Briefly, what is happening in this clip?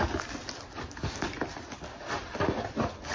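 Brown kraft packing paper rustling and crinkling as it is pulled off a glass taper candle holder, with many irregular sharp crackles.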